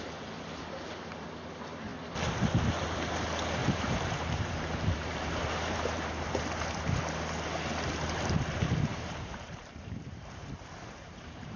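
Wind gusting against the microphone, over small waves washing onto a pebble lakeshore. The wind comes in suddenly about two and a half seconds in, with low buffeting thumps, and eases near the end.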